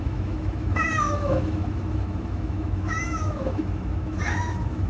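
A cat meowing faintly three times, each meow falling in pitch.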